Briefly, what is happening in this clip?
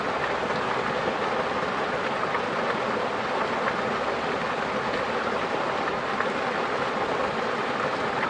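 Small waterfall stream splashing and rushing over rocks and clay, a steady water noise.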